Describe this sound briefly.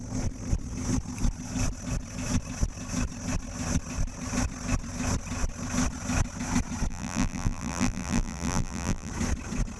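A moored wooden fishing boat's inboard engine idling steadily.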